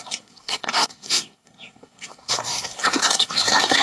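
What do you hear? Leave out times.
Water splashing and dripping as raw goat intestines are washed and squeezed by hand in a bucket of water and lifted out.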